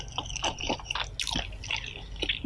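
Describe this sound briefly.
Close-miked chewing of fried noodles: wet, smacking mouth sounds and short clicks in irregular bursts.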